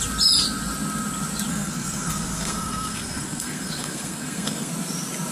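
Outdoor ambience: a steady low rumble with a few faint bird chirps and a single click.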